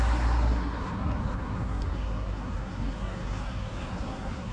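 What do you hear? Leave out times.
Road traffic.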